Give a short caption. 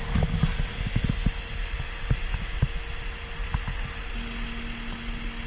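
Scattered knocks, bumps and rustles of someone moving around and climbing into the cab of a compact track loader, over a steady low hum.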